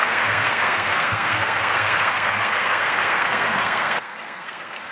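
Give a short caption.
Audience applauding.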